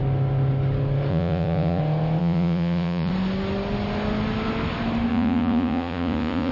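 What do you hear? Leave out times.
Racing sidecar outfit's engine heard on board at speed. Its pitch rises and falls in long swells as it accelerates and eases off through the corners.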